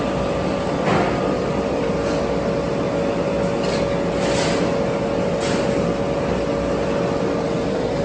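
Steady machinery hum with two close steady tones, with a few brief rustles as paper and a plastic bag are handled on a steel counter.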